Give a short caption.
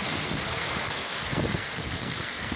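Heavy tropical rain falling steadily in a downpour.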